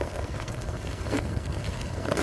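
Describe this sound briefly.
Bicycle rolling over a dirt and gravel trail: a steady low rumble from the ride with many small crunches and rattles from the tyres and bike.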